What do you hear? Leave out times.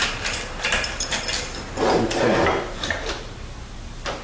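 Hand work on an automatic transmission case as its plastic wiring-harness connector is squeezed and eased out: scattered light clicks and taps of plastic and metal parts.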